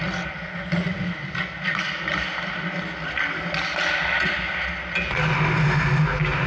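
Sharp, scattered clacks of hockey sticks and puck on the ice during play, with a steady low rumble setting in about five seconds in.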